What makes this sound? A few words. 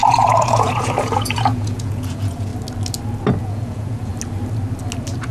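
pouring liquid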